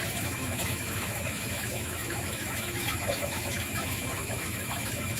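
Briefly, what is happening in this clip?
Steady night-time forest ambience: a constant rushing hiss under several high, unbroken insect trills.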